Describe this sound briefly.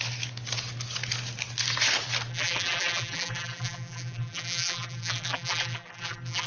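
Paper banknotes being handled by hand: counted, shuffled and slipped into a clear plastic binder pouch, giving an irregular run of crisp rustles and crinkles.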